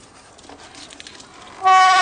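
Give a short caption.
Door of a wooden taiga hut being opened.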